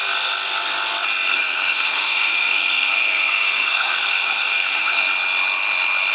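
Xenon HPW2160 cordless pressure washer running steadily while spraying soap foam through its foam bottle: an electric motor-and-pump whine with spray hiss. About a second in, the hiss drops and a steadier high whine comes to the fore.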